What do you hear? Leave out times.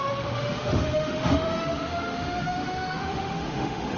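383 series 'Shinano' limited express electric train pulling away: its traction motors give a whine that rises slowly and steadily in pitch as it accelerates.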